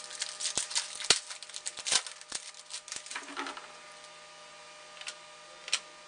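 Trading cards and foil packs being handled at a counter: a quick run of clicks and rustles for about four seconds, then a few single taps as cards are set down. A steady electrical hum sits underneath.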